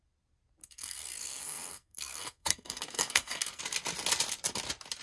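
Plastic film wrapper being torn off a plastic toy canister: a steady rip for about a second, a brief pause, a second short rip, then a run of crackling and crinkling as the film is pulled away.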